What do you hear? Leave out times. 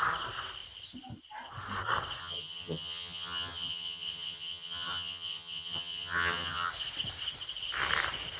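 Crickets chirping steadily through a CCTV camera's microphone: a constant high trill, with short groups of higher chirps now and then. Irregular bursts of rustling noise come and go.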